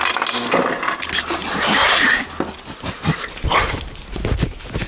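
Refrigerator door ice dispenser clattering ice cubes into a cupped hand, with a man's pained, whimpering noises from the burn of a Carolina Reaper pepper. Heavy thumps and rumble follow near the end as he hurries off.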